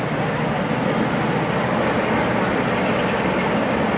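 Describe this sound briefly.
A pair of class 47 diesel locomotives with Sulzer 12-cylinder engines drawing slowly into a station platform with a charter train: a steady engine rumble that grows a little louder as they approach.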